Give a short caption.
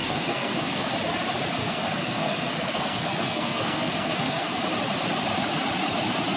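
Steady roar of a waterfall, several cascades pouring over rock into a plunge pool, deep and even with no change in level.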